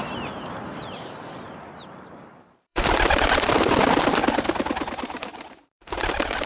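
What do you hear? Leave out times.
Birds chirping.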